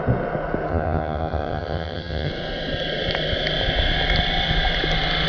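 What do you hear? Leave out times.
Underwater hum of a boat's engine and propeller running in the distance: a steady drone whose tone slowly shifts as the boat moves.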